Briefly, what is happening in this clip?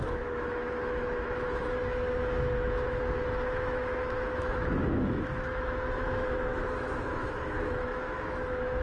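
Kugoo M4 Pro electric scooter riding at top speed: the brushless motor gives a steady whine over a low rumble of wind and tyres.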